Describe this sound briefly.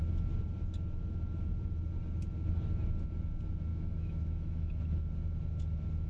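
Steady low rumble of a moving vehicle heard from inside its cabin, with a faint constant whine above it.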